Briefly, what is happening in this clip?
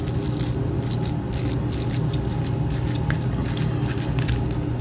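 Metal spoon pressing and scraping fried rice packed into a plastic flower-shaped cookie cutter, making faint soft squishes and small clicks over a steady low hum.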